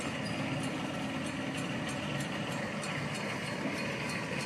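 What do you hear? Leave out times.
Snack-food extrusion line machinery running with a steady mechanical whir and hum.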